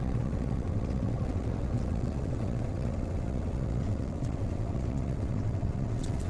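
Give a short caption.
Steady low rumble of a vehicle's engine and running gear heard from inside the cab, with a few faint light ticks.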